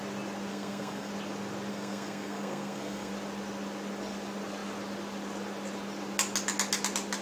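Steady low hum with room noise. About six seconds in comes a quick run of about ten sharp clicks, the loudest thing heard.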